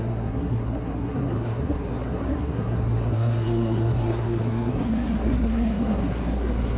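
Steady hum and whir of a Hankyu electric train standing at the platform with its auxiliary equipment running. A deeper hum comes in about five seconds in and drops away near seven.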